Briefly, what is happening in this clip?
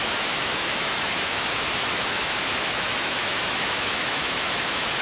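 A television set's sound channel gives out loud, steady white-noise static: the BBC1 transmitter has shut down, and the receiver hisses on an empty channel.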